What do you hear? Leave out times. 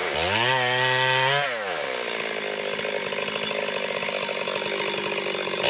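Stihl MS 382 two-stroke chainsaw milling a log into planks, running at high revs through a lengthwise cut. The engine pitch dips and climbs back several times as the throttle is eased and squeezed again.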